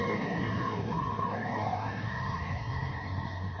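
Fire engine siren: a fast yelp sweeping up and down about twice a second, giving way to a slow rising then falling wail, over a steady low drone. It cuts off suddenly just before the end.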